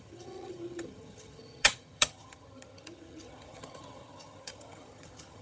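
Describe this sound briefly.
Plastic clips of an ASUS C202S Chromebook's keyboard top case snapping loose as the case is pried open.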